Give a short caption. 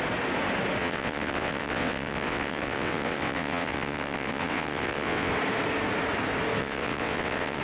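A KSRTC bus's diesel engine running as the bus drives along, heard from inside the driver's cab together with steady road noise.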